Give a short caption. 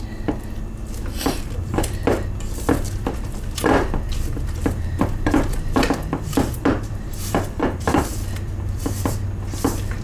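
Spatula stirring thick cookie dough by hand in a stainless steel mixing bowl, knocking and scraping irregularly against the bowl's side.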